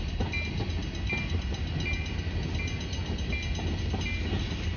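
Freight train of tank cars rolling past: a steady low rumble of steel wheels on the rails. Over it a short high ding repeats about every three-quarters of a second.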